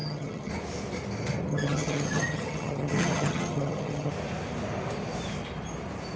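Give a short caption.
Inside a MAZ-105 articulated diesel city bus: a steady low rumble of engine and road noise.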